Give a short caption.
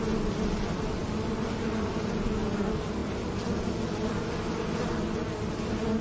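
Many honeybees buzzing as they fly in and out of a hive entrance: a steady, continuous hum with a fairly constant pitch.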